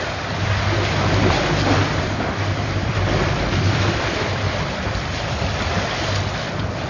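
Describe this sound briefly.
Water rushing and splashing along a sailing catamaran's bow as it moves through the sea, with wind buffeting the microphone and a low steady hum underneath.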